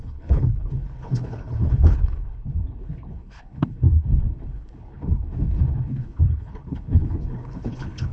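Wind buffeting the microphone aboard a small boat at sea: an irregular low rumble that rises and falls in gusts, with a few light ticks and knocks.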